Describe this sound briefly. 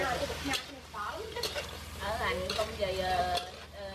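Metal spatula stirring and scraping a wok full of sea crabs being stir-fried, with sizzling and frequent sharp clacks of the spatula against the pan.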